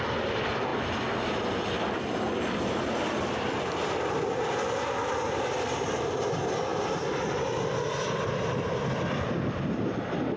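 Jet engines of a KLM Boeing 737-700 (CFM56-7B turbofans) on approach to land with gear down, flying close past: a steady, loud jet rumble.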